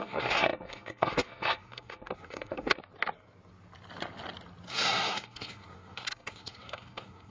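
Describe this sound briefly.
Toy train and plastic track clattering and scraping, with many irregular clicks and knocks, as the train is run backwards.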